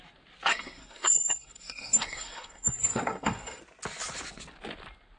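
Metal latch and wooden boards of a field gate being worked, with a series of clacks and knocks, the loudest just over a second in, and a couple of short high squeaks. Footsteps on a gravel track follow.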